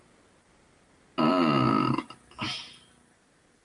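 A man's short wordless vocal sound, falling in pitch, about one and a half seconds in, followed by a brief fainter one; the rest is silent.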